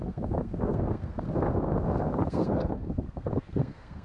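Wind buffeting the microphone of a camera on a sea kayak, a loud, rough rumble, with the sea lapping underneath.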